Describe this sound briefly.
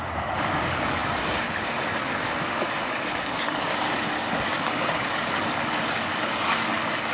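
Steady boat engine noise with a faint low hum, under wind rushing on the microphone.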